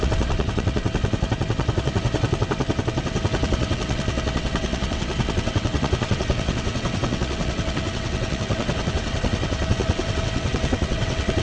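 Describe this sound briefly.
Helicopter in flight heard from inside the open-doored cabin: the rotor's rapid chopping over a steady turbine whine.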